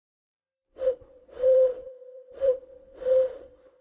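Four breathy hoots on one steady pitch, short, long, short, long, starting about a second in, with the tone lingering faintly after the last one.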